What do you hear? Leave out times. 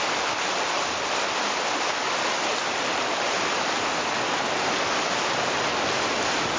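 River rapids rushing and churning: a loud, steady roar of whitewater close to the microphone.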